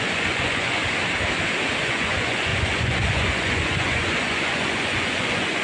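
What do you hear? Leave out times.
Waterfall's falling water rushing steadily.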